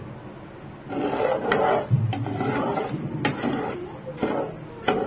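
Silicone spatula stirring sugar and water in a pan, scraping the still-undissolved sugar grains over the pan's bottom with a gritty rubbing and a few light knocks, starting about a second in. It is the first stage of making sugar syrup.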